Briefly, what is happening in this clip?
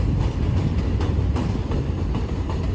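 New York City subway train running along an elevated steel track, with a steady rumble and many sharp wheel clacks over the rail joints.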